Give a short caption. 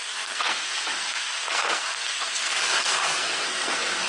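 Decathlon MH100 dome tent being pitched.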